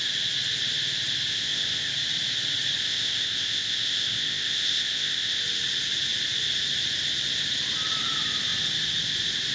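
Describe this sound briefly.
Steady insect chorus: an unbroken high-pitched drone that holds the same level, with no breaks or pulses.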